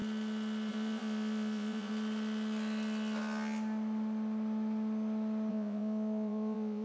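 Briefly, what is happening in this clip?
Thickness planer switched on with a click, its motor winding up to a steady hum.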